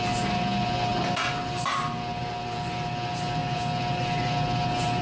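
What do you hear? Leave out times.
Scattered knocks and clatters from handling rock-hard frozen food in a refrigerator freezer, a few sharp ones standing out, over a steady electrical hum.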